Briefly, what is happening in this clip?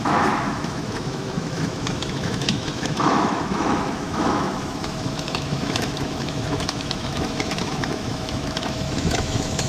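Thompson friction-type envelope feeder running: a steady motor and belt hum with a rustling, ticking patter of envelopes being pulled through.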